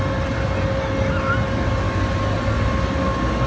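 Amusement ride machinery running steadily: a constant mechanical hum with a fixed whine over a low rumble, as the hang-glider ride swings its riders round.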